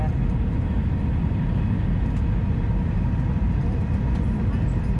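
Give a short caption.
Airbus A319 cabin noise on approach: a steady low rumble of engines and airflow heard from inside the cabin, with a faint hum that comes and goes.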